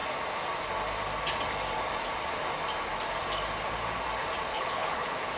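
Steady rushing roar of gas wok burners on a commercial kitchen stove, with a few light clicks of metal spatulas against the woks during stir-frying. A low rumble runs for a few seconds in the middle.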